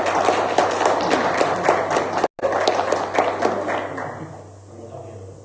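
Applause: many people clapping in a large room, with a brief audio dropout just past halfway, the clapping dying away about four seconds in.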